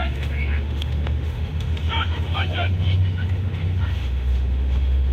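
Children's voices calling out across a soccer field in short, high shouts, over a steady low rumble.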